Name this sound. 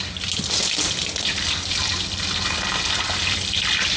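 garden hose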